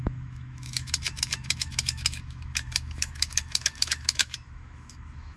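Ratcheting hand tool clicking as it works on blue 3/4-inch PEX pipe: two quick runs of sharp clicks, about five a second, with a short pause between them.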